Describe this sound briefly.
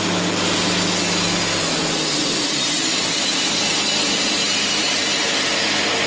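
Wood-Mizer LT70 bandsaw sawmill running, its band blade sawing through a sassafras log, with a steady machine hum under the cutting.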